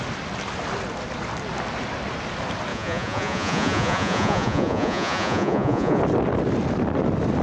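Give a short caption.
Small waves washing in on a sandy beach, mixed with wind buffeting the microphone.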